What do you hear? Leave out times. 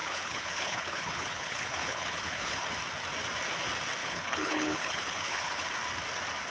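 Steady road noise heard from inside a car driving in rain: tyres hissing on wet tarmac, with rain on the windscreen and the engine underneath.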